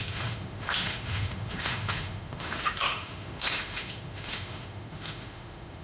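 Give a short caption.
Translucent pink slime being kneaded and pressed by hand on a tabletop.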